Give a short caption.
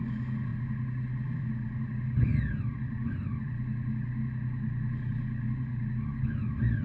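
Motorcycle engines idling in a stopped group, with throttle blips rising and falling in pitch several times.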